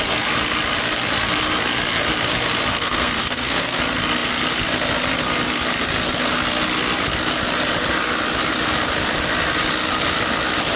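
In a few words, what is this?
impact wrench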